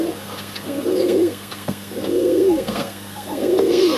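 A pigeon cooing faintly: four low coos, each about half a second long and dropping at the end, roughly a second apart.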